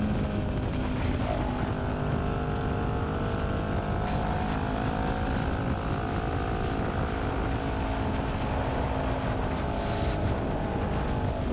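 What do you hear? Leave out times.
2018 Honda Rebel 500's parallel-twin engine running steadily at highway cruising speed through a Radiant Cycles Shorty GP slip-on exhaust.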